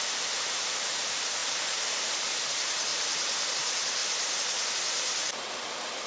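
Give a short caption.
Waterfalls pouring over rock ledges into pools.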